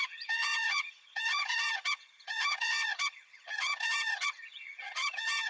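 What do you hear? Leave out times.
Birds calling.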